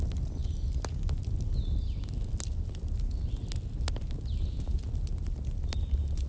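Wood fire burning, with sharp crackles and pops at irregular intervals over a steady low rumble.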